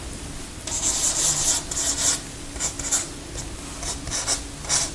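Marker pen writing on a whiteboard: a quick run of short, faint strokes starting about a second in.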